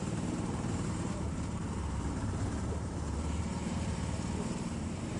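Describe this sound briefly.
Engine of a homemade karakat all-terrain vehicle running steadily under load as it drives along a dirt track, its note rising and falling a little.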